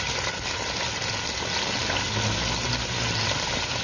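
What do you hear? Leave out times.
Whole marinated chicken searing in hot olive oil in a pot: steady sizzling with fine crackling of the oil.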